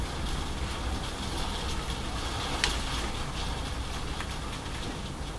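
Steady heavy rain falling and running off the edge of a corrugated roof, with a sharper drip or splash about two and a half seconds in.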